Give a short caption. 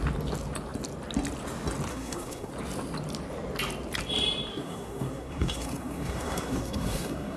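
People eating rice and curries by hand: quiet chewing and scattered soft clicks and taps of fingers and plates, over a steady low hum.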